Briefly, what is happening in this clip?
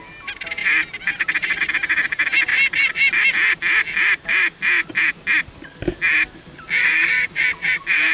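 A flock of geese honking, many calls overlapping in rapid bursts that come in loud waves with quieter stretches between.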